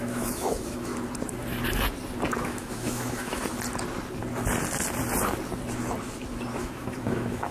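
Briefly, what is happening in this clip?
Close-miked eating of a sausage, egg and cheese bragel sandwich: biting and chewing, with irregular wet mouth clicks and soft crunches.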